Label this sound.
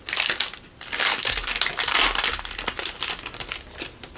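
foil wrapper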